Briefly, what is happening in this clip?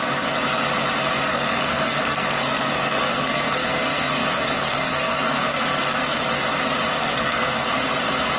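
Okuma lathe running steadily, spinning a steel shaft in its three-jaw chuck, with a steady hum of several tones.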